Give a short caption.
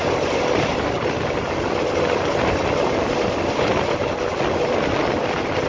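Thai diesel railcar running along the line, heard from on board.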